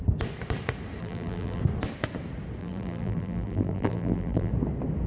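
Aerial fireworks display: a quick run of sharp shell bursts in the first two seconds or so, then a few fainter scattered pops over a continuous low rumble.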